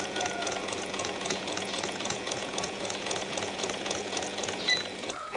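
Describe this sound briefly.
Electric sewing machine running steadily and stitching through layers of woven cotton fabric strips, a fast even chatter of needle strokes.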